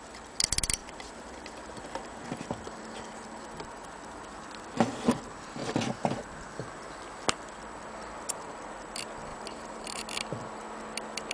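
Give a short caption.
Antique mechanical alarm clock: scattered clicks as the knobs on its back are turned.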